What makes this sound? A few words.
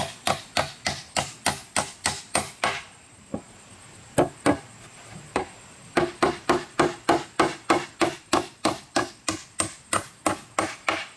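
chopping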